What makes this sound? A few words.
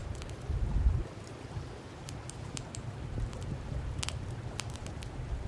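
wood fire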